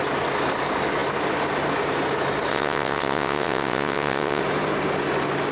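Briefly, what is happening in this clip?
Heavy diesel truck engine idling steadily: a low, even hum under a broad rushing noise.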